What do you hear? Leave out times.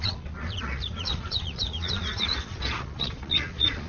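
Newly hatched Pekin ducklings peeping, with a steady string of short high peeps.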